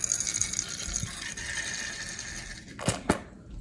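Contact lens solution squirted from a squeeze bottle into a small plastic shot glass: a steady stream for about three seconds, then two sharp clicks.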